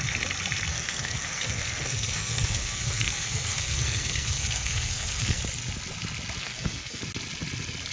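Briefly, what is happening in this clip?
Fountain water spraying and splashing down into its basin: a steady rushing hiss, with a low rumble underneath.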